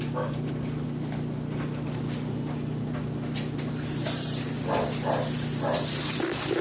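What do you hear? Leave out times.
Small dogs eating from food bowls, with scattered crunching clicks over a steady low hum.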